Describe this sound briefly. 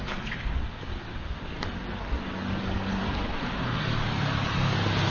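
Street traffic.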